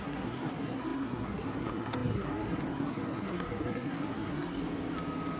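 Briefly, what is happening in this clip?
Steady hum of a running motor-vehicle engine.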